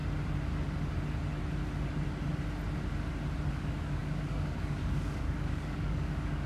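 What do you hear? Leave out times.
Scania Omnicity city bus's diesel engine heard from inside the passenger cabin.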